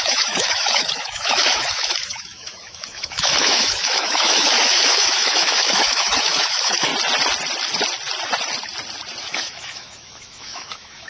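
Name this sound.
dog splashing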